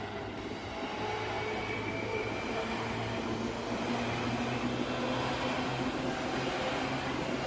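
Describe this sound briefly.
Yellow Seibu Shinjuku Line commuter train rolling through the level crossing.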